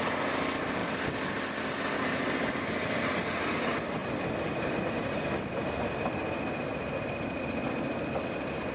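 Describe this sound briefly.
Small narrow-gauge diesel locomotive sounding its horn.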